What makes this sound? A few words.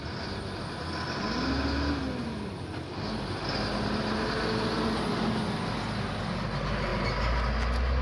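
truck engine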